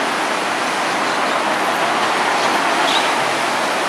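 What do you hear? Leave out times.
Steady rush of foaming, churning water, with a few faint short high chirps over it.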